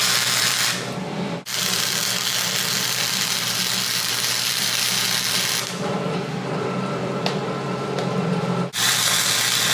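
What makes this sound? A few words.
welder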